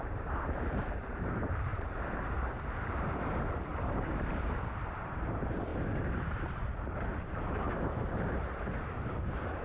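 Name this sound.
wind and surf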